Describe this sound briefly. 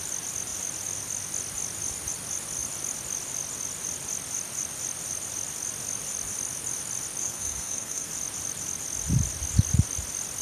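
Crickets chirping in a steady, fast-pulsing high trill.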